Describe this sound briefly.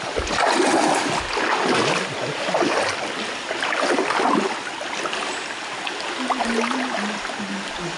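Feet wading through a shallow, rocky stream, splashing with each step over the rush of water running over stones.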